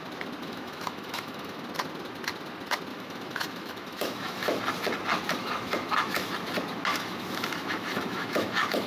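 Knife chopping onions on a cutting board: sharp taps of the blade striking the board, sparse at first, then quicker and louder from about three and a half seconds in, at about three a second, as the diced onion is chopped finer. A steady hiss sits underneath.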